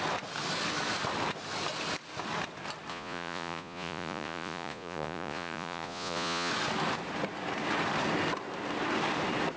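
Automatic cartoning machine for LED bulbs running: a dense mechanical clatter that swells and drops in a regular cycle about once a second.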